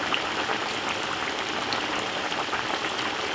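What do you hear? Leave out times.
Floured chicken pieces frying in hot oil in a frying pan: a steady sizzle with scattered small crackles.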